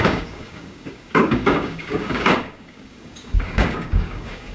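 Kitchen knocks and clatters of a door being opened and shut, with heavy thuds of footsteps on a hard floor a little past the middle.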